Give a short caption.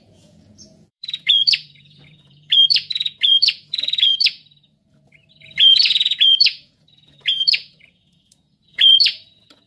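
Caged prenjak, a small rufous-headed songbird, calling.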